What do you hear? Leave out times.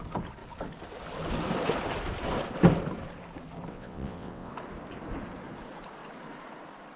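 Water sloshing against a plastic sit-on-top kayak in shallow water.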